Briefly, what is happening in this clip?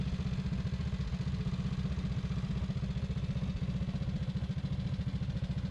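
Vintage 1920s-era BSA single-cylinder motorcycle engine idling steadily, its rapid even firing beat loud and unchanging.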